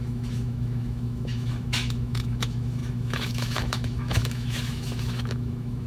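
Paper being handled: short rustles and small clicks from about one and a half to five seconds in, over a steady low electrical hum.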